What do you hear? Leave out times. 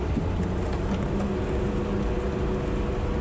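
Sherp amphibious ATV's diesel engine running steadily, heard from inside the cab as a loud, even drone.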